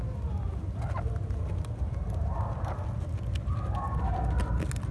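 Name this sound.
guinea pig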